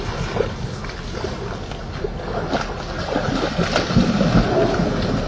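Wind rumbling on the microphone, with light splashing of water from a dog swimming in a pond.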